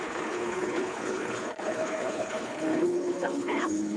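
Large arena crowd making a steady noise of cheering, with some long held shouts standing out and rising calls near the end.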